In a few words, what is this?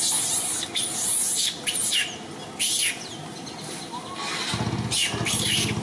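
birds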